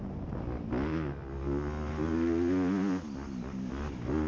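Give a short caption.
Honda CRF250R motocross bike's single-cylinder four-stroke engine, heard from the rider's helmet, revving up and dropping back again and again as the rider works the throttle and gears around the track.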